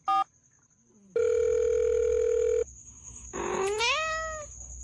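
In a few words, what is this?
phone beeps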